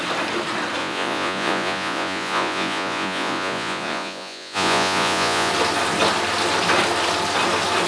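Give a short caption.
Miele Automatic 416 washing machine (1964) tumbling its load.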